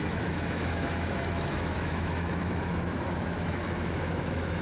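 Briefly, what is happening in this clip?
Kubota rice combine harvester running under load, its diesel engine and threshing machinery making a steady drone.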